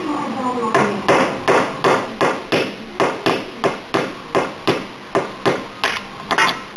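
Hammer tapping on metal: about eighteen sharp, ringing knocks at roughly three a second, starting about half a second in. The tapping drives the worn, loose bronze bushing out of the small DC motor's end plate.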